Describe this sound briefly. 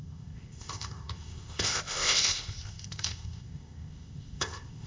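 Small aluminum pellets clinking and rattling as a metal scoopula digs through them in a plastic beaker and tips them onto the balance's weighboat, in several short bursts.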